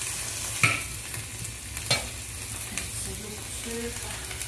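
Pickled dayeqin greens and potato pieces sizzling as they are stir-fried in a large iron wok. A metal spatula scrapes and knocks against the wok twice, about one and two seconds in.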